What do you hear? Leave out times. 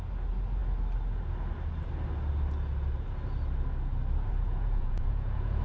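Lorry cab interior: the diesel engine and road noise rumble steadily as the truck rolls along.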